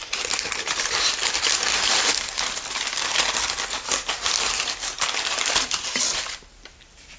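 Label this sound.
paper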